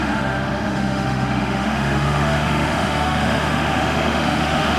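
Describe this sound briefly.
Yanmar YM 348A 4WD tractor's diesel engine running steadily under load while working a rotovator through flooded paddy mud; its pitch shifts a few times.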